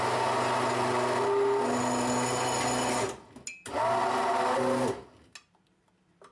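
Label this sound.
blender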